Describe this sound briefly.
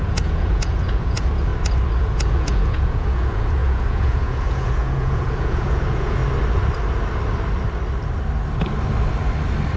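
Road traffic: cars and other vehicles passing, their engine notes slowly rising and falling in pitch over a steady low rumble.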